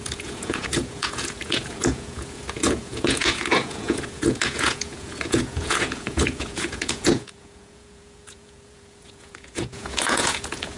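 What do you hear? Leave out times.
Hands pressing, squishing and stretching a thick green slime, giving quick sticky crackles and small pops.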